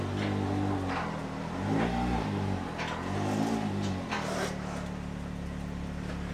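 Can-Am Maverick X3's turbocharged three-cylinder engine running at low speed. Two short revs rise and fall about one and a half and three seconds in, then it settles to a steady idle, with a few sharp clicks.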